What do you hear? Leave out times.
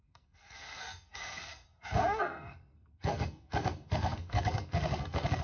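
A hand-held power driver with a socket and extension runs in bursts, tightening the valve-cover bolts on a motorcycle's parallel-twin engine. There are a few longer runs, one rising and falling in pitch as the motor spins up and slows.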